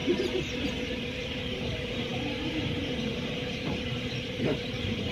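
Indian Railways passenger train rolling slowly out of a station, heard from an open coach doorway: a steady hum and hiss, with a couple of short knocks from the wheels near the end.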